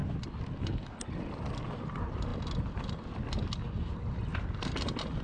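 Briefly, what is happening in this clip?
Mountain bike rolling fast over a dirt trail, with wind buffeting the microphone as a steady low rumble and frequent sharp clicks and rattles from the bike over the rough ground.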